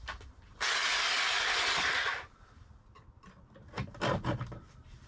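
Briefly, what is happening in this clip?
Reciprocating saw (Sawzall) cutting through a steel nut and bolt fused together by rust.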